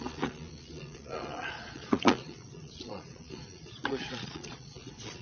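Wooden slatted cider-press basket being lifted out and swapped, with a few knocks of wood on wood, the loudest about two seconds in. A steady high insect trill, crickets, runs underneath.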